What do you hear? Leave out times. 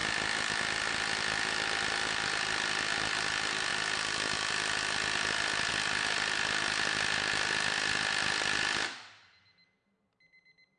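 Milwaukee M18 Gen 2 cordless impact wrench hammering steadily at full power through a weighted Ingersoll Rand power socket against a torque dyno.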